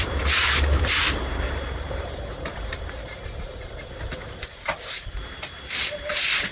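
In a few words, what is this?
scrubbing brush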